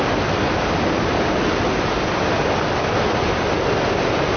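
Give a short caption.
Rocky river rushing over boulders and small rapids: a steady, unbroken rush of water.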